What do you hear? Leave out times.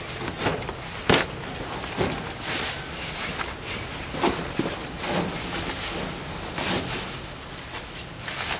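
Gloved hands pulling open a felt insulation jacket and plastic sheeting around an air-conditioner compressor: irregular rustling and scraping, with scattered sharp knocks and clicks.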